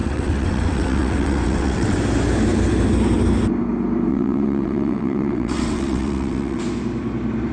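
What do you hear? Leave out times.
Articulated city bus driving past: its engine drones, and tyre hiss on the wet road swells as the bus draws near.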